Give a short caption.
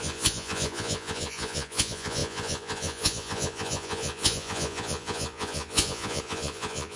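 Model Fuller & Johnson hit-and-miss gas engine running.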